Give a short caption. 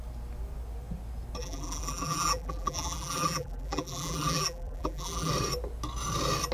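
A wet sharpening stone rubbed back and forth along the steel blade of a rubber-tapping knife, honing the new edge.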